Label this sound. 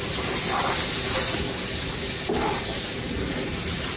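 dog paws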